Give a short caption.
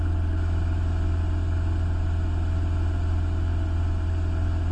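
Piston engine and propeller of a single-engine light aircraft running steadily in flight, heard inside the cockpit as an unchanging low hum with a stack of even overtones.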